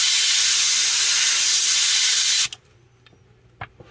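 Master airbrush spraying paint: a steady hiss of air through the nozzle that cuts off sharply about two and a half seconds in, followed by a faint click.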